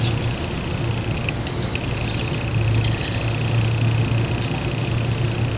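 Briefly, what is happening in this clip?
Carbon-steel (Shirogami white steel No. 2) petty knife edge being stroked with light pressure across a hard 5000-grit Shapton Pro water stone.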